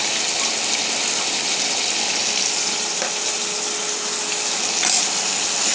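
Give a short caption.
Chopped vegetables and spices sizzling steadily in hot oil in a wok while being fried. A spoon taps sharply against the pan a few times.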